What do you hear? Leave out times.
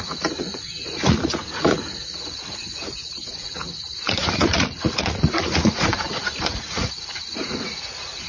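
Irregular knocks, thumps and splashes as a caught fish is lifted and handled in a landing net on a fishing platform.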